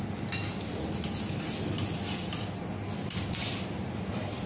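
Scattered clinks and light knocks of kitchen utensils and dishes over a steady low background hum.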